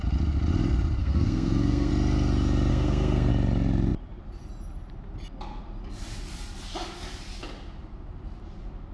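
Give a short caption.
A vehicle engine runs close by, its pitch dipping and rising.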